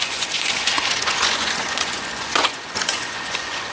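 Mountain bike passing over dry leaves and dirt: a continuous rustle with many small crackling clicks from the tyres, and one sharp knock about two and a half seconds in.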